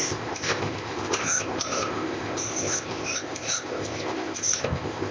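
Curry sizzling and bubbling in a steel kadai on a gas stove, with a metal ladle scraping and clinking against the pan as it is stirred.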